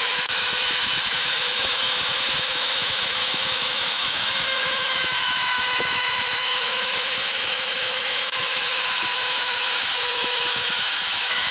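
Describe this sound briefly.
Compact palm trim router running at speed with a steady whine, its bit cutting a shallow recess into a pine board.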